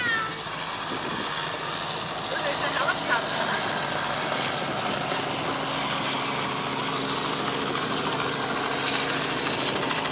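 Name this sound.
engine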